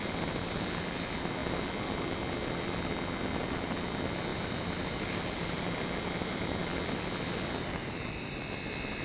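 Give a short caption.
Electric motor and propeller of a HobbyZone Super Cub RC airplane running in flight, heard from a camera on board: a steady high whine over rough wind rush on the microphone.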